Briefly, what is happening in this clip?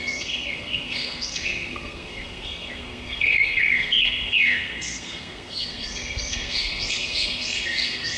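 Birds chirping.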